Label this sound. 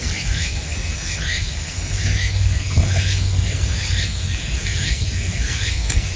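bird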